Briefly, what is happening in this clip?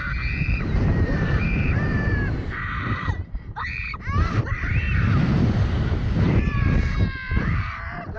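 Two girls screaming on a Slingshot reverse-bungee ride as it launches.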